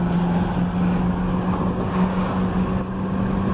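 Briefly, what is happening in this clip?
Car engine and tyre-and-wind noise heard from inside the cabin while driving.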